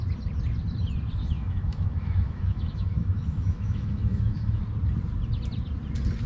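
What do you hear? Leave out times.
Small birds chirping and calling, many short high notes scattered throughout, over a steady low rumble.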